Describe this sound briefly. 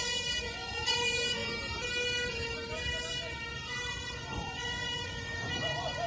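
An emergency-vehicle siren wails.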